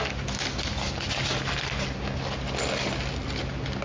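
Packing wrapping crinkling and small plastic mounting parts clicking as they are unwrapped and handled: a series of short crackles and ticks over a faint steady low hum.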